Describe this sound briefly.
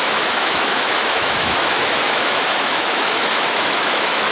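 Shallow mountain stream running over rocks: a steady rush of water.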